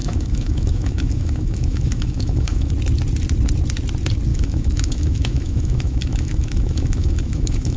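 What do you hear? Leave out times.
Wooden spoon stirring and scraping dry maize flour being toasted in an aluminium pan, with scattered crackles and clicks over a steady low rumble.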